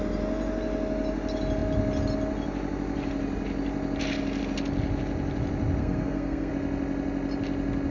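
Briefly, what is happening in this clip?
Hydrema MX16 Rail excavator's diesel engine running steadily as the machine works.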